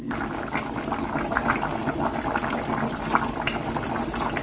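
Pot of stew boiling on a hob: a dense, steady stream of small bubbling pops and blips that starts suddenly just after the beginning.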